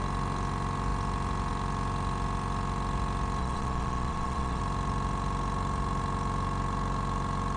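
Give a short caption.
Stanley DST 100/8/6 750 W silent air compressor running steadily, pumping air into its 6-litre tank, with an even hum and a clear high whining tone over it.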